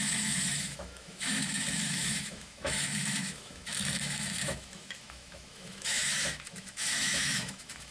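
Turning tool cutting a hazel blank on a treadle lathe: six short hissing cuts, each under a second, with a low rumble from the lathe under each and a pause about midway.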